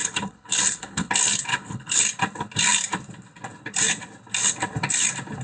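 Ratchet wrench being worked back and forth, a short burst of fast clicking with each swing, roughly one and a half swings a second.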